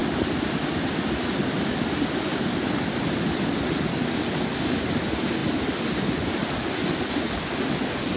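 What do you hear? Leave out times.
Steady rushing of a rain-swollen river pouring over a low weir.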